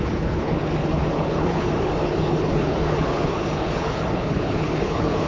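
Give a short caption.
Airbus A380-800's four Rolls-Royce Trent 970 jet engines running at taxi power.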